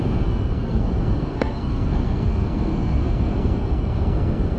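Steady roar of a large waterfall in full flow, heard close up in its heavy spray, with wind buffeting the microphone.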